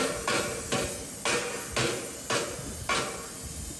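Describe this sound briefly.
Hammer blows ringing on a steel exhaust pipe as it is shaped to fit, over the steady hiss of an oxy-acetylene torch.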